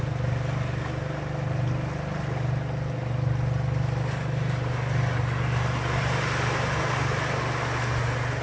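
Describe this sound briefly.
A steady low motor hum runs under a rushing noise that swells and fades.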